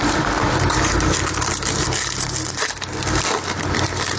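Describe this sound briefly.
A foil trading-card pack wrapper being crinkled and torn open by hand.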